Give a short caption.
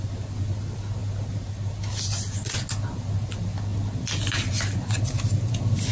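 Oracle cards being handled.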